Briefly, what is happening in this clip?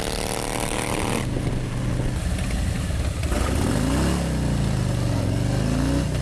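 Harley-Davidson Street Glide Special's Milwaukee-Eight 107 V-twin running while the motorcycle is ridden on the road.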